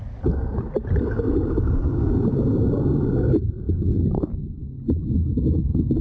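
Muffled underwater rushing and gurgling from a camera dunked under the sea surface, starting abruptly about half a second in, with a few dull knocks.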